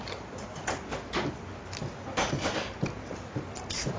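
Aluminium can of Coca-Cola being cracked open near the end: a short fizzing hiss as the carbonation escapes and sharp clicks of the pull tab. Faint small clicks and knocks of tableware before it.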